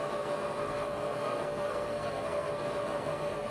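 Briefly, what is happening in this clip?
CNC vertical knee mill cutting a bar: the spindle and end mill run with a steady whine.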